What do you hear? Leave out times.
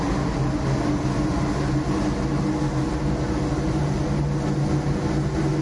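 A 120 kg industrial coffee roaster running with a loud, steady machine hum. Roasted beans rush and rattle as they pour from the drum into the cooling tray and are turned over by its rotating stirring arms.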